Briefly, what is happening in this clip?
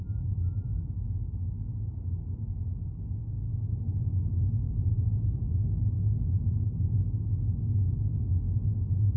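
Car engine and road rumble heard from inside the cabin.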